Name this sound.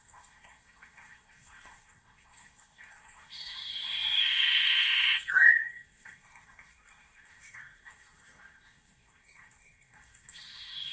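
common iora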